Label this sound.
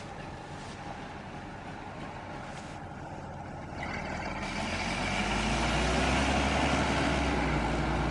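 bus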